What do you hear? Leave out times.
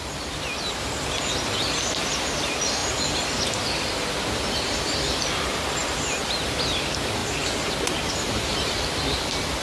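Outdoor ambience.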